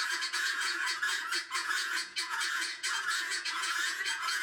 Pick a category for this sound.
Sound effects > Animals